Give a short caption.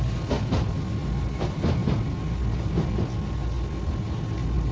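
Tokyu Setagaya Line 300 series light-rail car running on its line, heard from inside.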